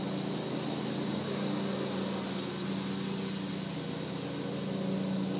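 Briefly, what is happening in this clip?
A small engine running steadily.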